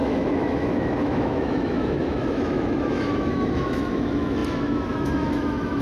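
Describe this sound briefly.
London Underground 2009 Stock train braking into a station, heard from inside the carriage: the electric traction whine falls steadily in pitch as it slows, over a constant steady hum and wheel and running rumble.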